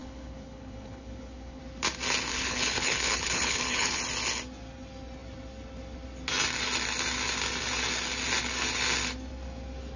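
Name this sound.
welder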